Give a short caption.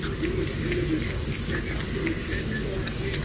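Raccoon kit eating fig newton crumbs: a steady run of small chewing and smacking clicks, with short, low cooing notes repeating underneath.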